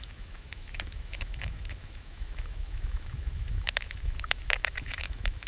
river Sventoji. hydrophone at the abandoned watermill
Utenos apskritis, Lietuva, 5 April 2020